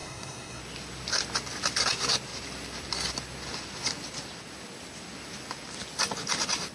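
Large knife chopping an eel into pieces on a small board: a cluster of sharp chops about a second in, a couple of single cuts in the middle, and another quick cluster of chops about five and a half seconds in.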